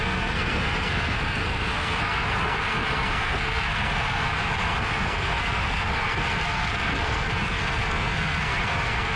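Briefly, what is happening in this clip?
Steady wind rush and road noise on a camera riding along on a road bike at speed, with a heavy low rumble and a faint steady whir.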